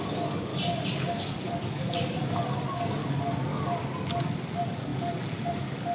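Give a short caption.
Birds calling in the background.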